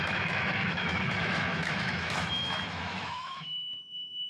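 Plugged-in electric guitar being smashed and ground against the floor: loud amplified crackle and buzzing through the amp, with many sharp clicks. The noise fades out a little past three seconds in, then a steady high-pitched tone holds for about a second.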